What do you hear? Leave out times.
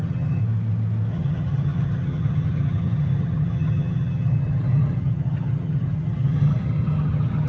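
Bugatti Veyron's W16 engine running at a steady low idle, with a few brief rises in pitch as the car creeps off at walking pace.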